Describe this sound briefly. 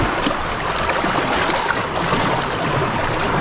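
Sea water sloshing and splashing over rocks as a freshly scaled snapper is swished through it by hand to rinse it.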